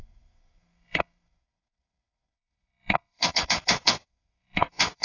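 A computer mouse click about half a second in, then twice a sharper click followed by a quick run of four keyboard keystrokes: text being typed into web form fields.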